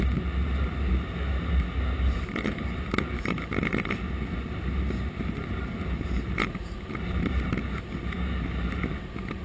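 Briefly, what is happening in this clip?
Cockpit noise of an Airbus A330-200 taxiing: a steady low rumble from the running engines and the rolling aircraft, with a few sharp knocks along the way.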